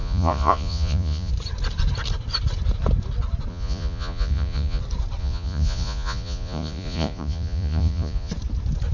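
Podenco canario hunting dogs panting and sniffing hard with their noses in a rock pile, scenting for a rabbit. Stones and paws click and scrape now and then, and there is a brief higher-pitched sound about half a second in.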